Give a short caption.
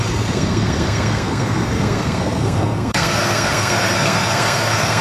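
Steady jet turbine noise, a low hum under a high whine.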